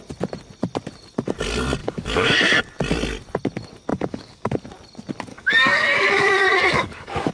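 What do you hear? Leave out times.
Horses neighing over a continual rapid clip-clop of hoofbeats.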